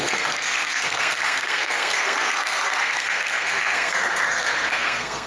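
Audience of children and parents clapping steadily, dying away near the end.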